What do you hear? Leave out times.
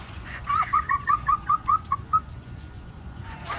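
Baby giggling in a quick run of about nine short, high-pitched squeals.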